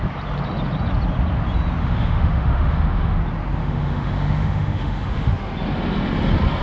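Steady outdoor rumble of wind and road traffic, with faint short high beeps repeating every second or so, typical of a DJI remote controller's return-to-home alert.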